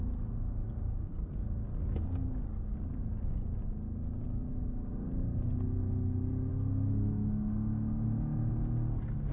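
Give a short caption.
2017 Ford Raptor's twin-turbo 3.5-litre EcoBoost V6 pulling under load off-road, heard inside the cab.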